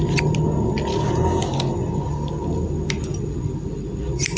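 Hair-cutting scissors snipping through a held section of wet hair: several separate snips, with a quick run of them near the end, over low steady room noise.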